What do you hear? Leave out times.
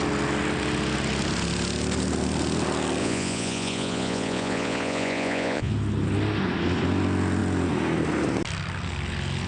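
Racing go-kart engines running hard, their pitch rising and falling as the karts accelerate and lift off through corners.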